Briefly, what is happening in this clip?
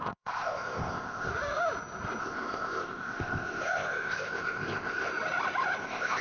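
Electric motor and gear whine of a 1/10-scale Axial SCX10 RC rock crawler driving slowly up rock.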